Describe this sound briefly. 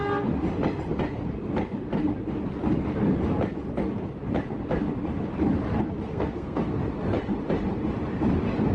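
Passenger coaches of an Indian Railways express train rolling past at speed, their wheels clattering rapidly over the rail joints.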